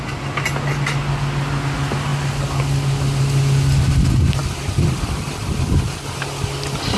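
A manual caulking gun squeezed against wood siding gives a few faint clicks over a steady low hum, with some soft handling bumps.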